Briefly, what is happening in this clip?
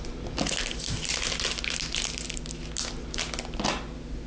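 Plastic zip-top bags and packaged polymer clay blocks crinkling and rustling as hands rummage through a plastic storage bin.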